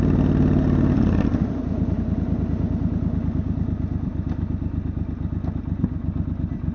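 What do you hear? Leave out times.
Triumph Scrambler 1200 XC's parallel-twin engine heard from the rider's seat.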